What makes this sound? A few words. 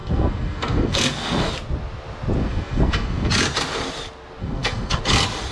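power drill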